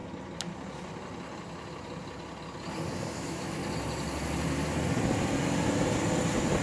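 A NABI transit bus's Caterpillar C13 ACERT inline-six diesel running low, then building up louder and fuller about two and a half seconds in as the bus accelerates.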